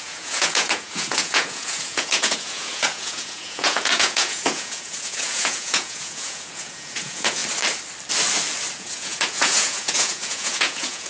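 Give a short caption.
Plastic bubble wrap crinkling and rustling as ferrets scramble over it.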